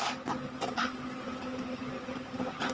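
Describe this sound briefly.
A small cardboard parcel being cut open, first with a knife along the packing tape and later with scissors through the tape and a cardboard flap. The cutting gives scraping, tearing and many sharp crackles and clicks at irregular intervals.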